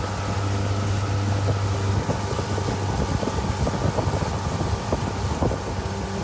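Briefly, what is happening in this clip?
Small launch's outboard motor running steadily under way.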